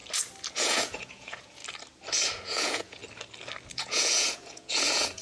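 Noodles slurped from chopsticks, about six short, loud sucking slurps with quiet moments of chewing between them.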